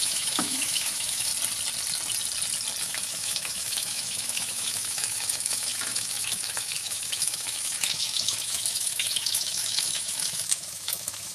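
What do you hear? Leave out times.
Small whole bunog (goby) fish frying in oil in a non-stick wok, sizzling steadily, with a spatula stirring them now and then.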